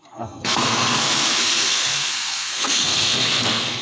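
Loud hiss of air from a soap logo stamping machine's pneumatic system, starting suddenly about half a second in, with fresh sharp blasts near the three-second mark and shortly after, then fading.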